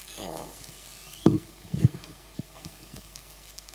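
Two sharp knocks about half a second apart, then a few faint clicks, over quiet room tone. This is handling noise from the speaker working his laptop at the lectern.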